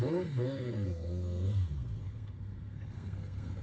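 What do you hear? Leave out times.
Motorcycle engine running.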